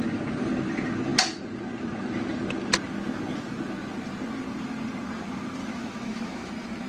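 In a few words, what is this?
kitchenware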